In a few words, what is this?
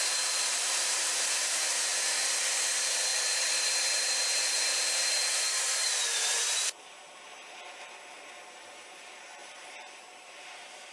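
chainsaw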